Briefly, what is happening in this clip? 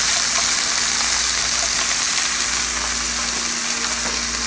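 Asparagus spears sizzling steadily in hot olive oil in a frying pan, with occasional light clicks of a wooden spoon stirring them.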